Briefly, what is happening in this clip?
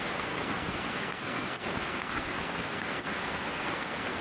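Steady rushing noise throughout.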